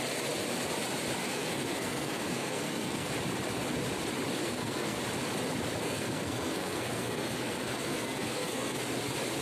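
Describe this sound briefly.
Floodwater splashing and rushing steadily as a van wades through it, with a low steady hum underneath.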